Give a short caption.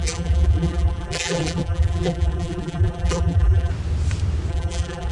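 Small irregular metal clicks and taps as a screwdriver and fingers work a wire terminal onto its screw on the breaker plate of a 1960s small-block Chevy distributor.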